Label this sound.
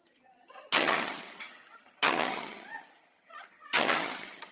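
pistol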